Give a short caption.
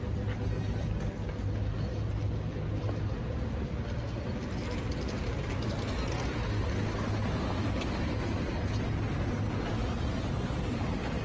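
Street traffic: cars driving past with a steady low rumble of engines and tyres.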